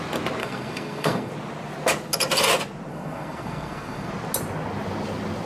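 Small glass shot glasses clinking on the espresso machine's metal drip-tray grate: a few sharp clicks with a quick cluster around the middle. A low steady hum comes in near the end as the brew pump starts.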